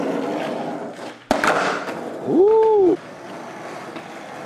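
Skateboard wheels rolling on a smooth indoor floor, with one sharp clack of the board hitting the floor about one and a half seconds in. A short rising-and-falling whoop follows, and from about three seconds in the rolling goes on more quietly.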